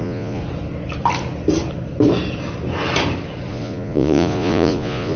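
Steel ladle stirring and scooping thick mung-dal-and-rice dosa batter in a stainless-steel pot: six or seven soft, wet squishing and sloshing strokes at uneven intervals.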